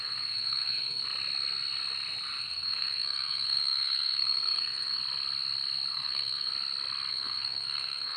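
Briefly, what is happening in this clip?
A chorus of many frogs calling together, dense overlapping croaks, with a steady high-pitched tone behind them.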